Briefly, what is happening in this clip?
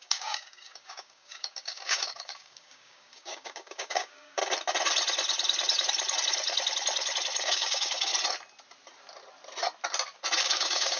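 Hacksaw cutting through a steel threaded rod in several spells of steady rasping.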